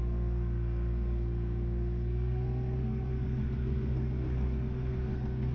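Kioti RX7320 tractor's diesel engine running steadily under way, heard from inside the closed cab, with a steady whine that rises slightly in pitch about halfway through.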